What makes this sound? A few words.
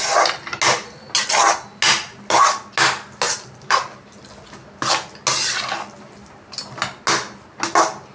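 spatula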